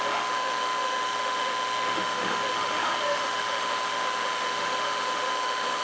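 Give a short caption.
Electric leaf blower running steadily, blowing into the intake of a JetCat P180 model jet turbine to spin it up for an air-assisted start. It is a loud rush of air with a steady whine.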